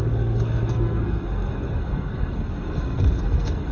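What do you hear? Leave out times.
Car engine and road rumble heard from inside the cabin while driving, the engine hum rising and falling with the throttle.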